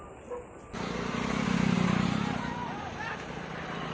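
A motor vehicle passing close by: engine and road noise swell up about a second in, peak, then ease off, with voices faintly underneath.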